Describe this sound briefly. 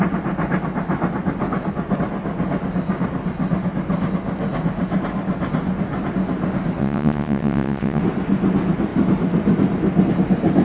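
Victorian Railways A2-class 4-6-0 steam locomotive working up a grade, its exhaust and running noise growing steadily louder as it approaches.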